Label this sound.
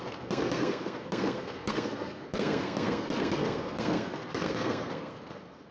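fireworks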